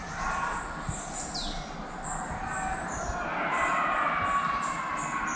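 Woodland birds chirping with short, high calls, one of them a quick downward sweep about one and a half seconds in. Under them is a faint distant hubbub, swelling a little midway, which fits children's voices from an event in a nearby field.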